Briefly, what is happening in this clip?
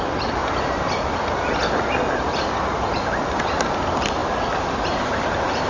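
Many small birds chirping with short, high calls repeated over and over, above a steady outdoor hiss.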